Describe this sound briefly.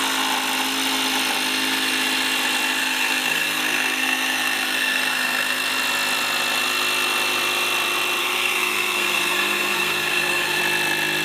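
Ridgid Octane 18V brushless cordless jigsaw running at a steady speed as its blade cuts through a plywood sheet, a steady high whine over the blade's rattle.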